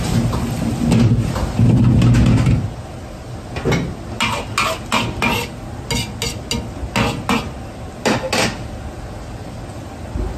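An iron wok being swirled and shifted on a gas burner ring, with heavy metal knocks over the low rumble of the burner flame for the first few seconds. After that it goes quieter, with a dozen or so sharp metal clinks and taps of pots and utensils.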